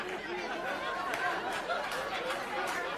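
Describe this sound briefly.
Several people talking over one another in indistinct chatter, no single voice clear.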